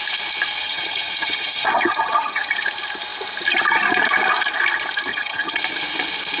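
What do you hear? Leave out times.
Underwater recording of a scuba diver breathing through a regulator.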